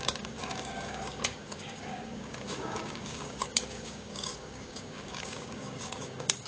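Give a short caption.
Metal spoon crushing aspirin tablets in a bowl: irregular sharp clicks and scraping of the spoon against the bowl as the tablets break into powder.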